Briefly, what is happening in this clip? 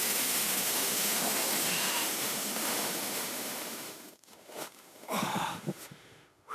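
A sled sliding down a snowy hill: a loud, continuous scraping hiss of the sled over crusty snow and grass, mixed with wind rushing past the microphone.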